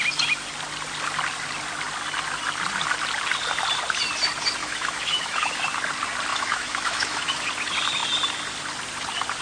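Water splashing and trickling as an echidna paddles through a shallow creek: many small, quick splashes that keep coming, over a steady low hum.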